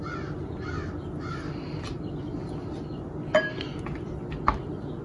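A basting brush clinks twice against a ceramic bowl of melted butter, sharp short taps about a second apart, over a low steady hum. Faint repeated bird calls sound in the first couple of seconds.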